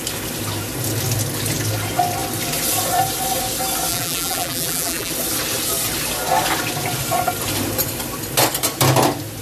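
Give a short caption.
Tap water running and splashing into a stainless steel sink as a stainless pot and colander are rinsed by hand, with a few knocks and clinks of the metal cookware.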